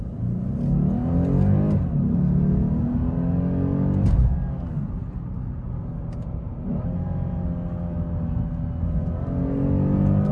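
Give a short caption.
Lexus IS350's 3.5-litre V6 heard from inside the cabin, pulling hard under acceleration with its pitch climbing steadily.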